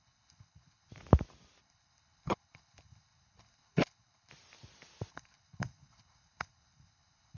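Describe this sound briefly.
Close handling noise: sparse small clicks, rustles and knocks.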